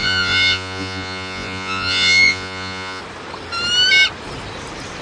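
A bird calling three times, each call about half a second long and spaced nearly two seconds apart, slightly rising in pitch.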